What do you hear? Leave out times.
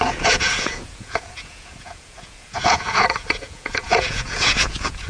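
Grapevine leaves rustling and scraping against the camera as it pushes through the vine, in two spells of crackly rubbing noise.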